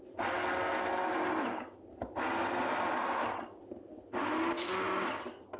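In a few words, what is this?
immersion blender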